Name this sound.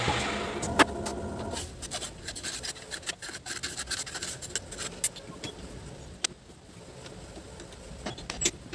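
lathe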